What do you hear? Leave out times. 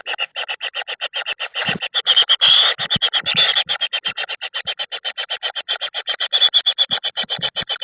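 Kingfisher nestlings begging.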